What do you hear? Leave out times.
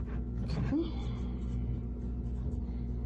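Light scratching and rustling of hands working pie dough into place on the crust, over a steady low hum.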